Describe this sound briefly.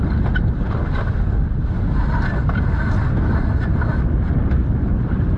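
Steady wind rushing and buffeting over the microphone on a sailing yacht under way, with a few faint clicks and knocks as the reefing lines are worked at the mast.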